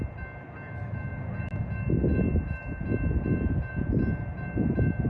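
Railroad grade-crossing warning bell ringing steadily as the crossing lights flash, warning of an oncoming train. Underneath is an uneven low rumble that grows louder about two seconds in.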